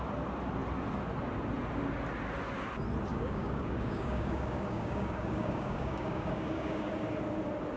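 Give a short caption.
Steady motorway traffic noise with vehicle engines running, a continuous hum with no sudden events.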